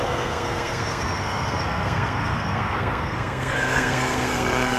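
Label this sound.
ducted fan jet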